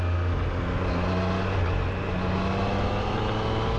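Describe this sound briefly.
Motorcycle engine under way.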